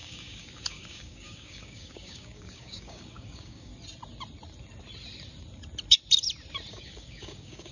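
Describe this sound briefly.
Outdoor ambience of a troop of rhesus macaques foraging on sandy ground: scattered rustles and small clicks, with a few brief animal calls early on over a steady high hiss. A loud sharp double crack stands out late on.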